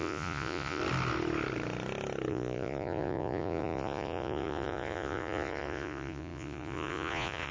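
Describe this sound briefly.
Raptor ATV engine being revved up and down repeatedly while riding through snow.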